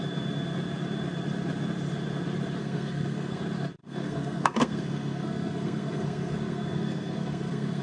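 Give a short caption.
Steady mechanical hum of a running motor, holding several fixed tones without change.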